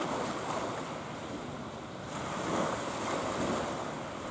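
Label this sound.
waves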